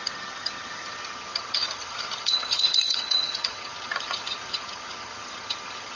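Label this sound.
bells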